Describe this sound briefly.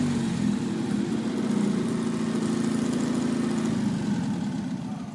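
Air-cooled flat-twin engine of a motorcycle built from Citroën 2CV parts, running steadily.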